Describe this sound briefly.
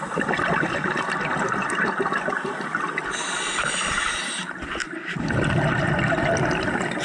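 A scuba diver's regulator breathing underwater: a hissing inhale through the demand valve.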